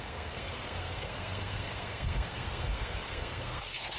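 Lawn sprinkler head spraying a jet of water, a steady hiss that turns louder for a moment about three and a half seconds in.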